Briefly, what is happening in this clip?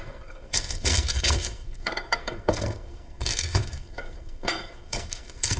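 Raw potato wedges set down one after another on a parchment-lined metal baking tray: irregular soft knocks and paper crinkles, with the odd clink of a ceramic plate as the wedges are scooped off it.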